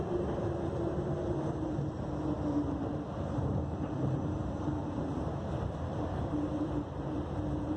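Interior running noise of the DFW Skylink automated people mover (a rubber-tyred Bombardier Innovia APM 200) travelling along its guideway: a steady rumble and hiss with an electric drive whine. The whine dips slightly in pitch early on, then holds level.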